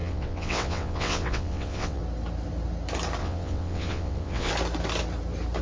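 Rap Snacks potato chip bag handled and chips eaten: scattered short crinkles and crunches.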